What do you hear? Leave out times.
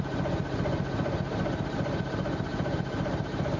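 TEM2 diesel shunting locomotive running along the track, heard from its cab.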